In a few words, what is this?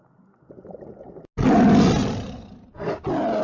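animal calls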